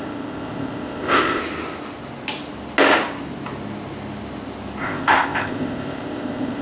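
A few sharp knocks or clinks on a hard surface: a loud one about three seconds in that rings briefly, and a second about two seconds later followed by a few small ticks. A short rustle comes just over a second in, before the first knock.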